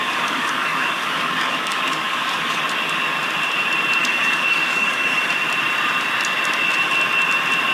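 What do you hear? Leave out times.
HO scale model freight train running on the layout's track: a steady whine from the locomotives over the rolling of wheels on rail.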